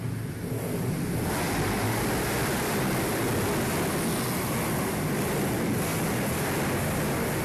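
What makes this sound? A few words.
pit bike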